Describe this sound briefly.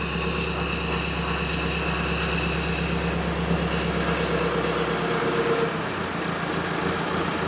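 Ferguson tractor's diesel engine running while its hydraulics slowly move the mounted vine-tying machine, with the hydraulic oil still cold.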